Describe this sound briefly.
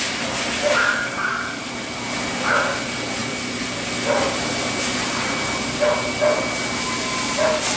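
Pet grooming dryer blowing air through its hose onto a cat's damp fur: a steady motor hum with a rushing hiss that swells a couple of times as the nozzle is moved, and short high calls breaking in now and then over it.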